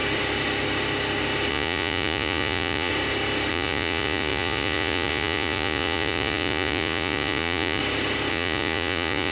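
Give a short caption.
Suzuki Every engine idling steadily at operating temperature, its electric radiator fan not yet running as the coolant climbs toward the fan's cut-in point of about 210 °F.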